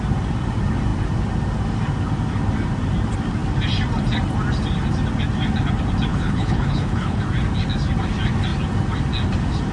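Steady low rumble of a river cruise ship under way, with wind and water noise.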